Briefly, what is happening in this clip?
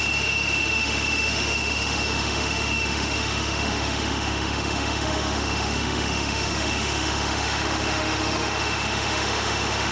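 Cessna 172's piston engine and propeller running steadily at low taxiing power, a constant low drone with a thin, steady high whine above it.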